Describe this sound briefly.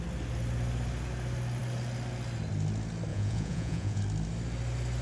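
1955 Ferguson TO35 tractor's engine running as the tractor drives, its pitch stepping up and down several times with throttle and load.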